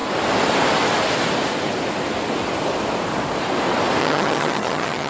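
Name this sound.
ocean waves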